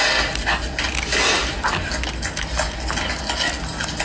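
Pomeranian dog eating bits of food off a glass tabletop. There are two short noisy bursts, near the start and about one and a half seconds in, followed by scattered light clicks.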